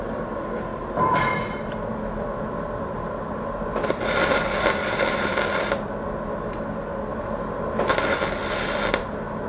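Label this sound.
arc welder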